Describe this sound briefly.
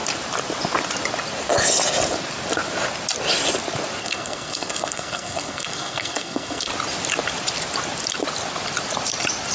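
A person chewing and biting into spicy stewed wild-bird meat (rica-rica of koak and ruak-ruak), with many irregular short clicks and smacks and a few noisier crunching spells.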